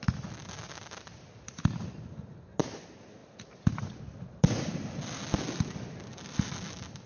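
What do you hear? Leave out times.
Aerial firework shells bursting one after another in a professional fireworks display.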